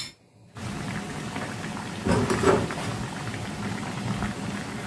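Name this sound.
cookware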